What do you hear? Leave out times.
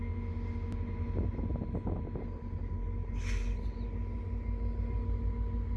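Via Rail F40PH-2 diesel locomotive running at the head of a departing passenger train: a steady low rumble with a constant engine hum of several held tones.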